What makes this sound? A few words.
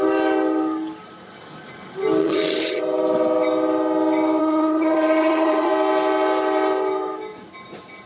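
train horn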